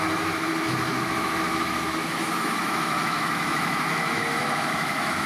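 Mercedes-Benz Actros concrete mixer truck's diesel engine running steadily as the truck pulls slowly forward.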